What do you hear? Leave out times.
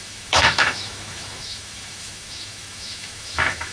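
Handling knocks of a copper brake pipe and its fittings against a wooden workbench.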